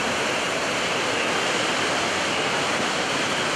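Jet engine of an L-39C Albatross trainer flying past at a distance, a steady rushing roar with no rise or fall.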